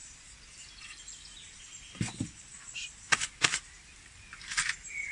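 A few light wooden knocks and clicks as pine frame battens are handled and set in place: one around two seconds in, then two sharp ones close together about a second later. Faint bird chirps sound in the background.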